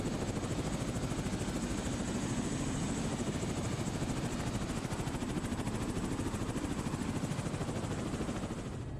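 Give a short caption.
Helicopter in flight, its rotor blades chopping with a steady, rapid beat over the engine noise.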